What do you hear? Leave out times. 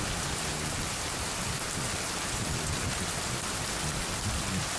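Steady rain pattering, with a continuous low rumble underneath.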